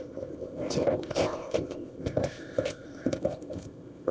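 Fluffy slime being worked by hand in a thin plastic tub: a scatter of soft, irregular clicks and squishes as the slime and the tub's plastic are handled.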